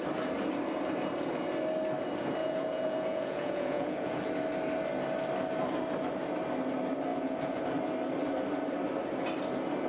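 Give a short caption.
Electric railcar of the metre-gauge Lauterbrunnen–Mürren mountain railway running along the track.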